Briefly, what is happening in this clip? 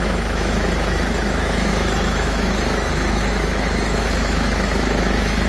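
Airbus H145 helicopter running on the ground with its rotors turning: a loud, steady whine and drone from its twin turboshaft engines and rotors, holding even throughout.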